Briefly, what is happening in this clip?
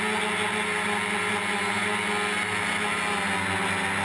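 Quadcopter's brushless electric motors and propellers, heard from a camera on the frame: a loud, steady multi-tone whine over a rushing hiss.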